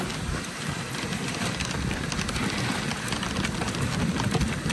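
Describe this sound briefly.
Dog sled running over a packed snow trail behind a husky team: a steady rumble and hiss of the runners on the snow, with scattered small clicks and knocks.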